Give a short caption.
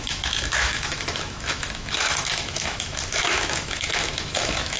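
Foil wrapper of a hockey card pack crinkling and tearing as it is opened by hand, in a string of short rustles and clicks.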